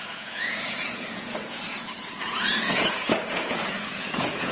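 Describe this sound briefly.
Radio-controlled monster trucks racing on a concrete floor: their motors and gears whine, rising and falling in pitch as they speed up and slow down, over tyre noise. Several sharp knocks come as the trucks hit ramps and land.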